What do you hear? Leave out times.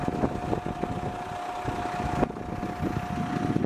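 Diesel railcar running along the track, heard from inside the carriage.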